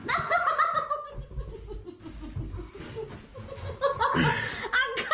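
Laughter in quick repeated pulses that slide down in pitch, one long run near the start and another from about four seconds in.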